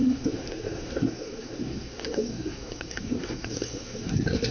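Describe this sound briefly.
Scuba diver breathing through a regulator underwater: about four slow breaths, each a burst of exhaled bubbles with the hiss of the regulator.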